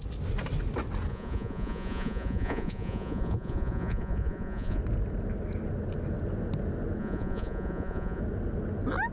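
Steady road and engine rumble heard inside a moving vehicle's cabin, starting suddenly a moment in, with a few faint clicks.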